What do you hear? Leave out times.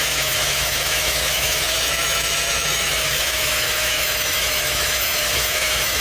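Loud, steady whir of an electric motor blowing air, like a hair dryer running on one setting, with a thin whine over a rushing hiss.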